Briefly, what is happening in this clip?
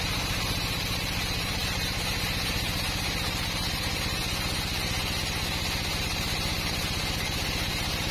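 Band sawmill running steadily, its blade cutting lengthwise through a squared hardwood log with a constant machine drone.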